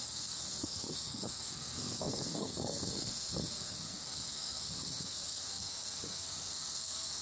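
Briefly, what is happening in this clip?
Steady high-pitched drone of insects, unbroken throughout.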